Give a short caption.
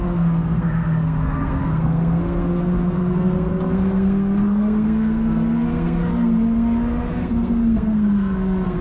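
Tuner race car's engine at racing speed, heard from inside the cockpit.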